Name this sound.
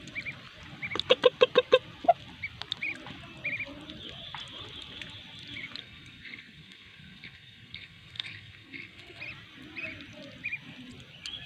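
ducklings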